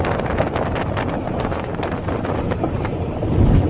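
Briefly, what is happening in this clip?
Wind buffeting the microphone from a moving car, with the car's running noise underneath.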